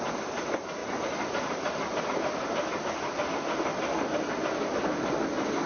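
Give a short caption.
Nilgiri Mountain Railway coaches rolling along the track: the steady running noise of wheels on rails, heard from an open coach doorway.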